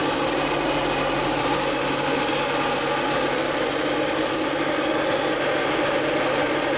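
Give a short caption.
Cabin noise of a Diamond DA20 Eclipse in flight: its four-cylinder piston engine and propeller running steadily.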